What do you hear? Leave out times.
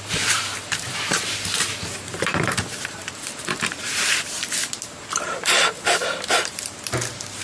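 Hands pressing, folding and smoothing a paper wrapper around a flat lithium-polymer battery pack on a wooden workbench: irregular rustling, crinkling and scraping with sharper crackles now and then.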